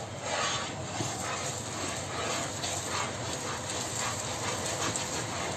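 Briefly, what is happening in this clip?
Plastic spatula stirring and scraping beaten eggs in a nonstick frying pan, with frequent small irregular scrapes and taps over a light sizzle of eggs setting, and a steady low hum beneath.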